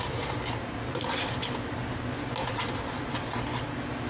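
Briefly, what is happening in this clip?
Chopped mushrooms being scraped and tapped out of a plastic bowl into a pot: light, irregular knocks and clicks.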